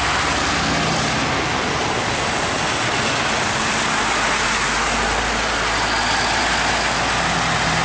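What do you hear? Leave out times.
MAN single-deck city buses running in traffic.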